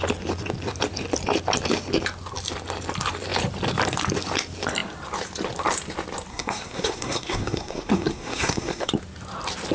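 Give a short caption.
Close-miked biting and chewing of pizza: crisp crunches and wet mouth clicks in an uneven, dense run.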